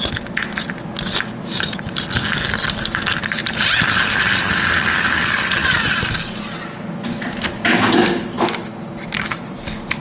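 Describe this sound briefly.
Small plastic toy monster trucks handled and knocked against one another in a wooden box: a busy run of clicks, clatters and scrapes, with three longer rasping stretches.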